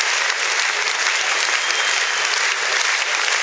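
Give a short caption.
Large crowd applauding steadily, a dense, continuous clapping with no let-up.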